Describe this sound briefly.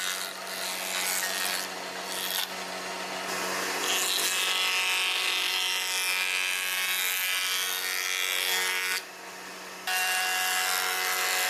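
Industrial wood planer running and planing an old weathered beam: a steady motor hum and cutterhead whine over the rough, rasping noise of the knives chipping the wood.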